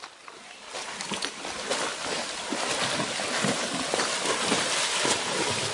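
Spotted saddle horse wading through a shallow creek, its legs splashing and sloshing the water in a dense run of splashes that rises from faint over the first second or two.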